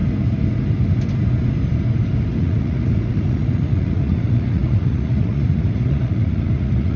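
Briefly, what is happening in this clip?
Steady low rumble inside the cabin of a Boeing 737-800 descending to land: the noise of its CFM56-7B engine and the airflow, heard from a window seat beside the engine.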